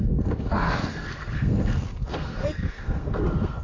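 Wind rumbling on the microphone over sea noise around a small open boat, with a burst of louder hiss about a second in and faint low voice sounds near the end.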